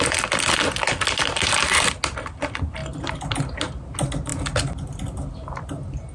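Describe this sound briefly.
Crinkling and crunching from a snack in a foil wrapper being eaten.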